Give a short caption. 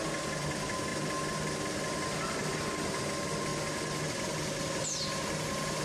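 Paper rewinding machine for kitchen towel and toilet paper running at speed.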